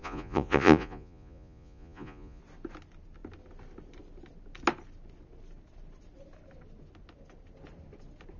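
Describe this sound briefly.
Light clicks and taps on a clear plastic tub as a hamster moves about in it.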